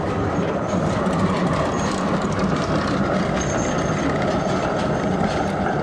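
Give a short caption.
Tram motor car and four-axle Credé trailer passing on street track: a steady rumble of wheels on the rails.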